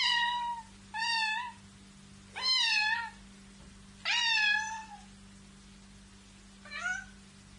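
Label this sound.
cat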